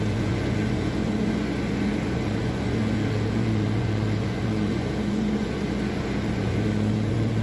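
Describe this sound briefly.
Husqvarna lawn mower engine running steadily under load while cutting tall, overgrown grass, a continuous drone that swells and dips slightly.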